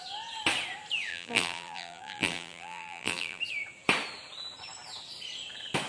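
Sharp knocks repeating steadily, about one a second, with birds calling in wavering whistled phrases between them.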